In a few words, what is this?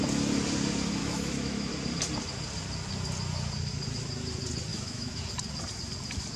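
vehicle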